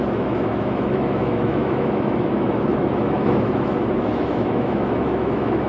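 Steady engine and tyre drone of a vehicle cruising on a paved road, heard from inside the cabin. Near the end, the faint whoosh of an oncoming car passing.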